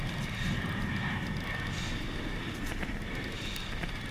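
Wind buffeting the microphone: a steady low rumble with no clear events.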